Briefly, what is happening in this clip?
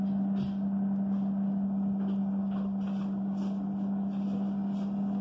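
Instant Pot air fryer oven running a rotisserie cook with a chicken turning in the basket: a steady electric hum, with a few faint ticks over it.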